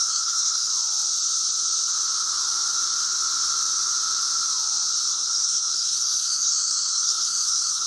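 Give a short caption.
Dense chorus of Brood XIII seventeen-year periodical cicadas: a loud, steady high-pitched drone.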